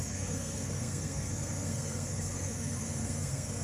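A steady low mechanical hum under an even hiss of background noise, with no distinct calls or knocks.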